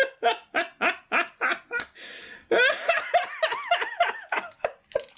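A man laughing hard in a long run of short 'ha' bursts, about four a second, with a breathy catch about two seconds in before he laughs again, tapering off near the end.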